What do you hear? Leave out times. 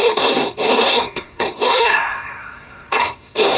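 A hand file rasping along the edge of a cut-out panel opening in a metal R2-D2 dome, taking off the small notches left by the cut links.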